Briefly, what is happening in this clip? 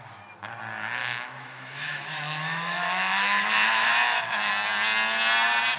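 Rally car engine at high revs.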